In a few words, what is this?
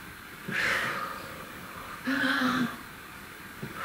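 breathing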